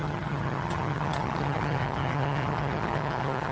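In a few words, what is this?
motor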